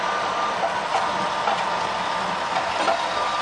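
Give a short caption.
Heavy construction machinery at a pipeline dig. A tracked excavator's diesel engine runs steadily with a constant whine.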